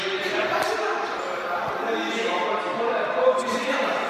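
Indistinct chatter of several people echoing in a gym hall, with a few light knocks and thuds mixed in.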